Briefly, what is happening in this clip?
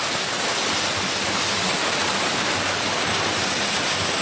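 Pressure washer jet spraying onto an exposed-aggregate concrete driveway, blasting off dirt with a steady hiss.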